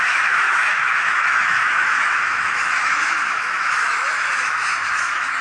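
A large flock of crows calling all at once: a dense, unbroken chorus of overlapping caws.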